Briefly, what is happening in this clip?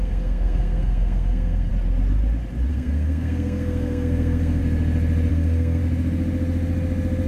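Diesel train engine running steadily with a heavy low rumble.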